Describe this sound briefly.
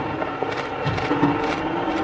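A heavy wheel loader's diesel engine working hard as it pushes a granite block off a quarry bench.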